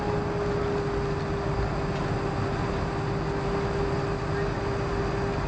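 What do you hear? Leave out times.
Cabin noise of a BAe Avro RJ100 airliner on its landing roll: a steady low rumble from the wheels and airframe.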